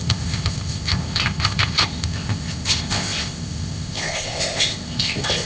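Engine oil drain plug worked loose by hand with a few small clicks, then oil pouring in a thin stream into a drain pan, starting about four seconds in. A steady low hum runs underneath.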